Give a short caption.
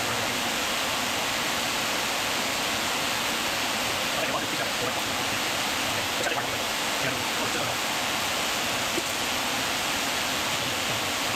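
Shop fan running, a steady rush of air.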